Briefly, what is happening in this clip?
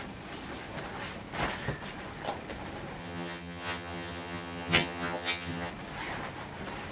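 Rustling and crinkling as a folded vinyl inflatable pony is pulled from a cloth drawstring bag and unfolded, with a few sharp knocks and clicks.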